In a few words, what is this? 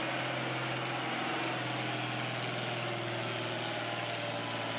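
tractor engine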